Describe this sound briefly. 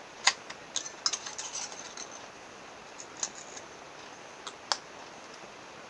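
Small scissors snipping thin aluminium drinks-can sheet, cutting out a tiny propeller: a scattering of short, sharp snips and clicks.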